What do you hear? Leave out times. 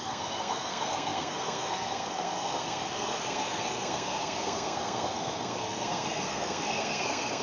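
Odakyu 5000 series electric commuter train passing close at speed.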